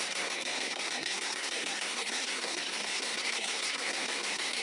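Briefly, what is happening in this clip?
Loud, steady radio static from a spirit box (ITC research device) played through a small Altec Lansing speaker, an even hiss with faint scattered clicks.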